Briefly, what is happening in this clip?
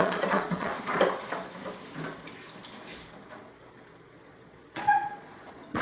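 Steamed cabbage being stirred with a spatula in a large nonstick pan on a gas stove, giving a wet, rustling scrape.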